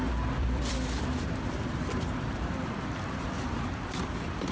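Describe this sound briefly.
Steady background rumble and hiss of a busy street-food stall.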